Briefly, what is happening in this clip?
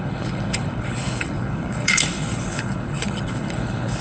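Injection-moulded plastic model kit parts being handled and set down on a cutting mat: scattered light clicks and taps with some faint rubbing.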